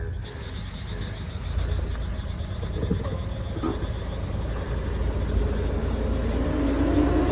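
Car engine running as the car drives up and idles close by, growing gradually louder. A steady high-pitched trill runs in the background.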